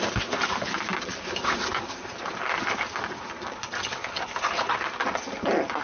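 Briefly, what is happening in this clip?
Jack Russell Terrier puppies scuffling about.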